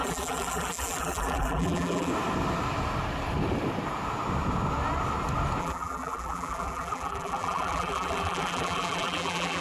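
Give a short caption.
Trams running on the track.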